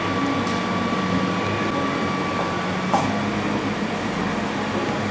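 Steady room hum from a running machine, with a thin high whine that stops a little past halfway.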